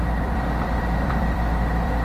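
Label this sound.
electrical hum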